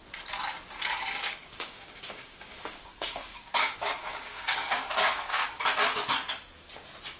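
Loose metal parts and tools clinking and clattering as they are handled, in several bouts from about half a second in until about six and a half seconds in, with sharp knocks between them.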